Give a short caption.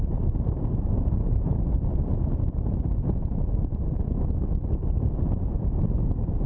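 Steady wind rushing over the microphone of a camera on a motorcycle cruising at road speed, a low, even rumble of wind and road noise with no changes.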